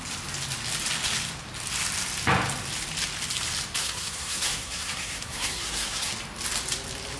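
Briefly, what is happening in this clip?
Hand work on a motorcycle in its steel shipping crate: irregular clicks, rattles and rustles of parts being handled.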